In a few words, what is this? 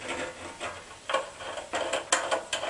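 metal panel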